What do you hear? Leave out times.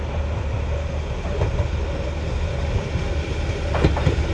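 Hokujo Railway Flower 2000 diesel railcar approaching and pulling into the station, its engine and wheels on the rails growing steadily louder as it nears.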